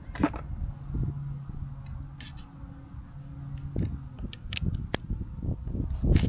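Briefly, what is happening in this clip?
Clicks, knocks and rattles of action-camera gear and mount parts being handled and lifted out of a hard plastic case, with rustling and rumble from handling.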